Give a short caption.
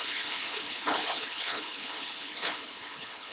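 Chopped onions, potatoes and peanuts sizzling in oil with a little water in a metal kadhai while a steel spatula stirs and scrapes, with scattered clicks of the spatula on the pan.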